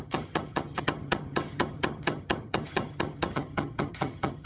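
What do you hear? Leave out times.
Hammer rapidly striking a chisel to drive a fuel pump lock ring loose.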